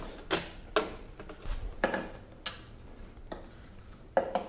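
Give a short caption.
Light metallic clinks and knocks as loose bolts and the plastic engine shroud are handled.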